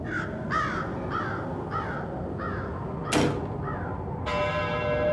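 Crows cawing, a string of short falling calls about two a second, over a steady low rumble. A single sharp knock comes about three and a half seconds in, and a long ringing tone with many overtones begins near the end.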